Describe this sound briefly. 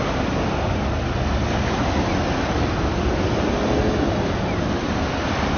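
Water washing against the shore under wind noise on the microphone.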